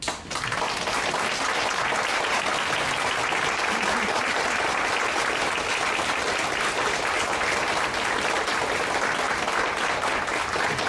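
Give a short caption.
The last piano chord dies away.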